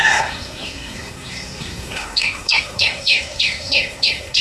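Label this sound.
rooster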